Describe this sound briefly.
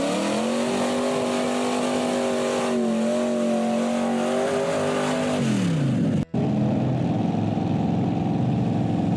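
Lifted mud trucks' engines revving hard as the trucks churn through a mud bog, the engine pitch climbing and dropping again and again.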